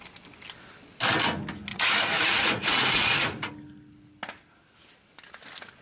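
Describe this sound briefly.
Handling noise from work inside a furnace cabinet.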